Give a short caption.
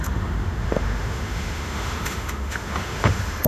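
Hurricane winds blowing in a steady low rushing rumble.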